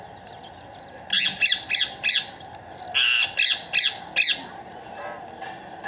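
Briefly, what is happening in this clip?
Rose-ringed parakeets calling.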